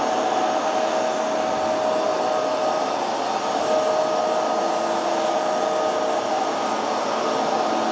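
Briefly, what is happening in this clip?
Bissell TurboClean PowerBrush Pet carpet cleaner running, its suction motor giving a steady, loud whine as it makes passes over a rug.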